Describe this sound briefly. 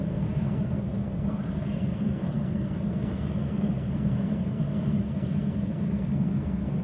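Older MBTA Red Line subway car running through a tunnel: a loud, steady low rumble of wheels on rail and running gear.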